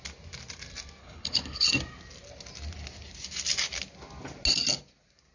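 Small plastic sachet of colorau crinkling as it is handled, then cut and torn open with a kitchen knife: a few short bursts of crinkling and scraping, the loudest about four and a half seconds in.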